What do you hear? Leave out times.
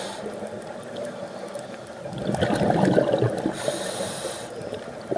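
Scuba diver breathing through a regulator underwater: a short hiss on each inhale.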